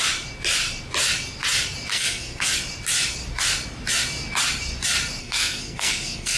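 Kapalabhati breathing: a woman's short, forceful exhalations through the nose, each a sharp hiss, repeated at a steady pace of about two a second as the belly pumps.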